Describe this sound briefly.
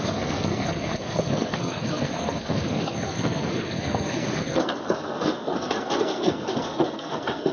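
Heavy hail pounding down: a dense, continuous clatter of hailstones hitting the ground and hard surfaces.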